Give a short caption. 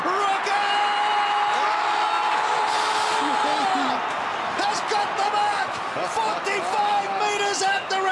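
Stadium crowd at an Australian rules football match cheering and shouting in a steady, loud wall of noise. Individual voices yell over it.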